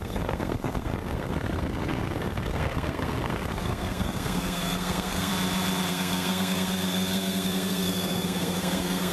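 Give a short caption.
Quadcopter's electric motors and propellers humming close to the microphone.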